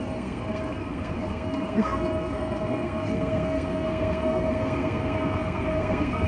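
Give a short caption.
ED74 electric multiple unit approaching and passing close by, growing steadily louder, with a steady high whine.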